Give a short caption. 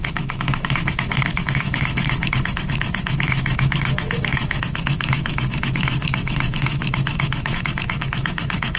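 A 1 mm bit in a hand pin vise scraping and grinding into a copper-clad circuit board as it is twisted by hand to start pilot holes: a dense run of fine scratching clicks over a steady low hum.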